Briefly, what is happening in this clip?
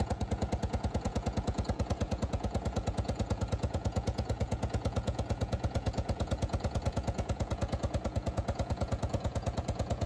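Vintage tractor engine running with a loud, rapid, even firing beat.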